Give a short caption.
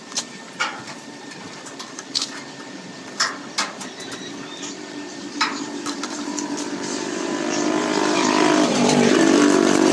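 A motor vehicle engine running.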